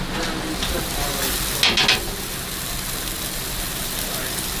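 Jerk pork and chicken sizzling on the grate of a charcoal barrel grill, a steady hiss. About two seconds in comes a brief clatter of three sharp clacks.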